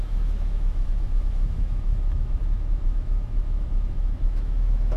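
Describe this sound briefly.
Low, steady rumble of the 2000 Jeep Cherokee's 4.0-litre PowerTech inline-six idling, heard from inside the cab.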